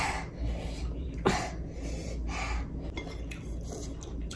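Small eating noises at the table: a few breaths and light clicks of food and fingers on a plate, with one sharper knock about one and a half seconds in.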